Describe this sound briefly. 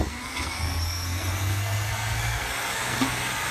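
Front-loading garbage truck's diesel engine revving up and down to drive the hydraulic lift arms, with a gliding hydraulic whine, while it empties a raised dumpster into its hopper.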